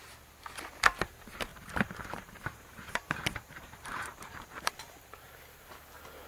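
Handling noise of a camera being picked up and carried: a string of sharp clicks and knocks with rustling between them, the loudest knock about a second in.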